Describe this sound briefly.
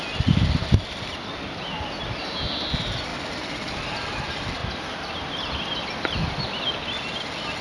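Open-air countryside ambience: wind buffets the microphone in irregular low gusts.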